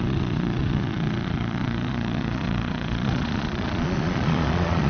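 Diesel engine of a Hino RM 280 coach bus running under load as it comes past, a steady low drone that grows fuller about three seconds in as the bus draws close.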